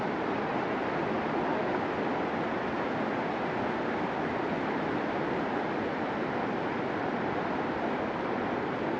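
Whitewater rapids of a mountain river rushing over boulders: a loud, steady, unbroken rush of water.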